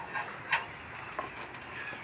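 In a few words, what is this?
tie wire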